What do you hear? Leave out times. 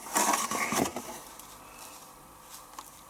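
Hands handling detergent packaging beside a washing machine.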